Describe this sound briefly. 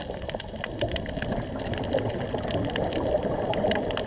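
Underwater sound on a coral reef.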